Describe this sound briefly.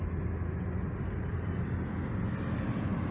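Steady engine hum and tyre and road noise inside a moving car's cabin, cruising at an even speed.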